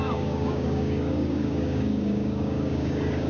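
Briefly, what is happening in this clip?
Pickup truck engine running hard in a mud pit, its revs rising and falling over and over as the driver works the throttle to push through the mud.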